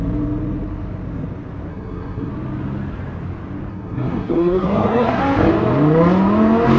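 A car engine running with a low steady note that fades, then a car accelerating hard from about four seconds in, its engine note climbing steeply and getting loud, with the pitch dropping back just before the end.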